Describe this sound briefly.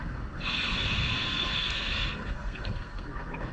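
Scuba diver's regulator breathing underwater.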